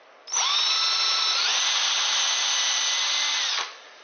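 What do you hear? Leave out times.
Power drill widening a pilot hole in a headless tamper-proof screw on a GY6 scooter carburetor with a slightly bigger bit.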